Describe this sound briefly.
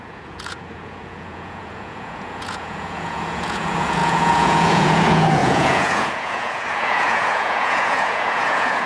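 A locomotive-hauled Corail passenger train approaches and passes close by.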